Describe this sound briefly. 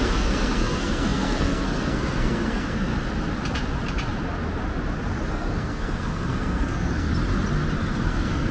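Road traffic on a city street: a steady rumble of cars driving past.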